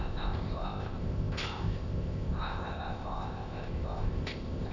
At the station platform, Bird call, Station information broadcast, The train arrived at the stop, Binaural recordings, Sony PCM D100+ Soundman OKM II
Taoyuan City, Taiwan